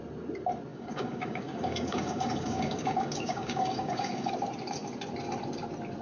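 Soy sauce poured from a glass bottle into a plastic beaker, a steady trickle of liquid into the vessel. Two sharp clicks come about a half and one and a half seconds in, the second the loudest sound.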